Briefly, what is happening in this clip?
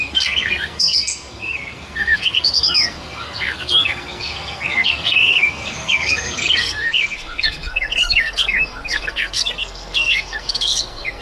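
Gray catbird singing.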